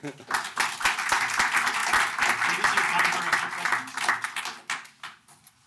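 Audience applauding, rising quickly about half a second in and dying away near five seconds.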